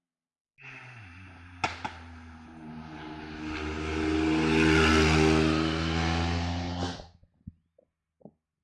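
A race car's engine passing on a hill-climb course: a steady engine note that swells to its loudest about four and a half seconds in, then fades and cuts off suddenly. Two sharp clicks sound about one and a half seconds in.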